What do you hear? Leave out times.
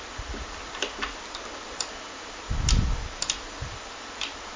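Computer mouse buttons clicking: a run of sharp, irregular clicks over a faint steady hiss.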